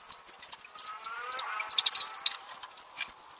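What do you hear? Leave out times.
Small wooden blocks clicking and clattering against each other and the tabletop as they are handled and set down, in two quick flurries of sharp clicks.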